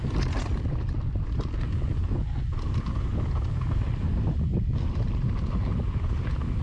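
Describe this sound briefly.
Mountain bike ridden fast over rough trail, heard as heavy wind buffeting on the microphone with frequent short knocks and rattles from the bike.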